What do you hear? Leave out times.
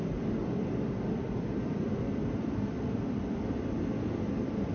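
A fan-type machine droning steadily: an even whoosh with a low hum underneath.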